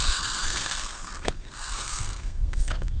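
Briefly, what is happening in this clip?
Small geared DC motors of a homemade RC car whirring with a gear grind. The whirring runs in stretches and stops briefly a few times.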